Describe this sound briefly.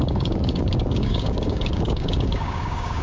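Motorcycle engine running steadily while riding, with wind noise over the microphone.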